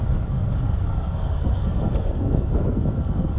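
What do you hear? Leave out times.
Wind buffeting the microphone of an action camera riding on a moving road bike: a steady low rumble with a hiss over it, and a few faint ticks now and then.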